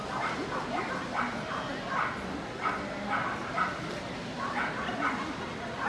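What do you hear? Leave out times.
Dogs barking and yipping repeatedly in many short barks throughout, over background chatter of people.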